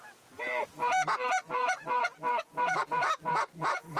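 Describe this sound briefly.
Goose calls blown hard and fast, imitating Canada geese.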